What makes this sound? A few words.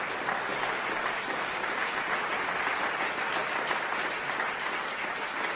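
audience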